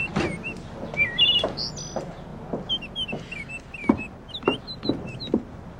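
Small songbirds chirping repeatedly in short high calls, with a person's footsteps knocking on the porch and its steps, about two steps a second in the second half.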